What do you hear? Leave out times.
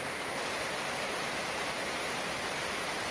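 Heavy rain falling steadily on a corrugated metal roof, with water pouring off the roof edge.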